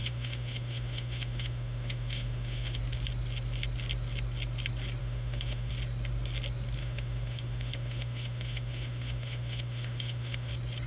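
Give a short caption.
Monarch caterpillars chewing a milkweed leaf: faint, rapid crackling clicks over a steady low hum.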